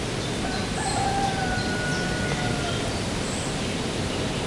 провулок Черняховського, Вінниця, Вінницька область, Україна - Alley12,7sound15birds
Ukraine / Vinnytsia / project Alley 12,7 / sound #15 / birds
27 June 2020, 14:42